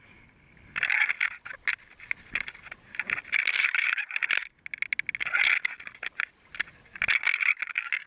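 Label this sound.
underwater camera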